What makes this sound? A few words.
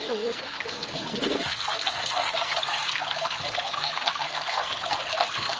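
splashing water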